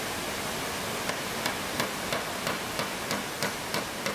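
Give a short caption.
Hammer driving nails into wooden roof planks.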